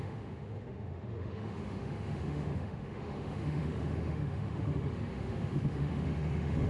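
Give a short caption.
Caterpillar C13 ACERT diesel engine of a 2009 NABI 40-SFW transit bus running through its ZF Ecomat automatic transmission.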